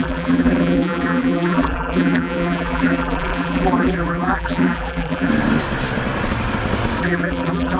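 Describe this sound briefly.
2017 KTM 250 EXC two-stroke dirt bike engine being ridden hard, its pitch rising and falling continually as the throttle is opened and closed.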